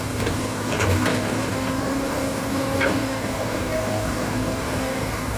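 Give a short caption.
Komatsu hydraulic excavator's diesel engine running steadily under load as it digs soil.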